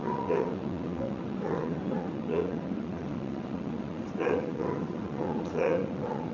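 Shelter dogs barking in the surrounding kennels: about five short, irregularly spaced barks, the loudest about four and a half and six seconds in, over a steady background din.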